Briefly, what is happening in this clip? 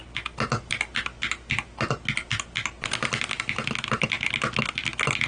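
Typing on an Isabell 60 custom mechanical keyboard with a gasket-mounted aluminum plate, Peach Bloom linear switches and Cherry Taro keycaps.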